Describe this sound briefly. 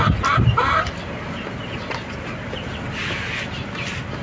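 Chickens clucking.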